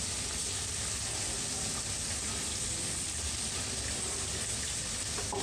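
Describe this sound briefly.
Food sizzling steadily as it fries in a pan.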